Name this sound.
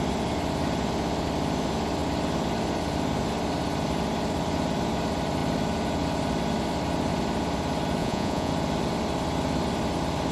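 air compressor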